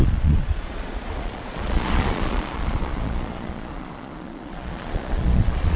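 Small waves washing up onto a pebbly beach, with wind buffeting the microphone. The wash swells about one and a half seconds in, and the wind gusts are loudest at the start and again near the end.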